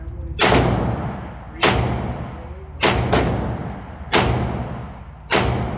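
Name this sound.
gunshot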